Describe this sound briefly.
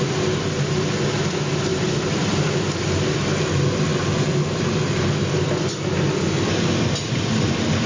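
Fish frying in hot oil in a kazan: a steady sizzle with a low rumble underneath.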